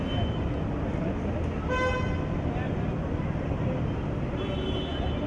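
A car horn gives one short toot about one and a half seconds in. Around it runs a steady rumble of engine and traffic noise, with indistinct voices.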